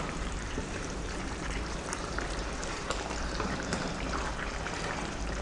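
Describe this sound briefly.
Tomato-based chicken and potato stew simmering in a frying pan, a faint bubbling hiss, with a wooden spoon stirring through it now and then; a few soft knocks of the spoon.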